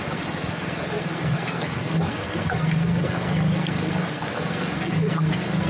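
Shallow creek water trickling among rocks, with small splashes as hands work in the water, over a low wavering hum.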